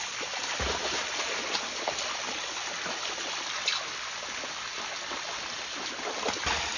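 Pool water sloshing and lapping as a dog swims through it, with a low thump about half a second in. Near the end, louder splashing from the dog paddling close by.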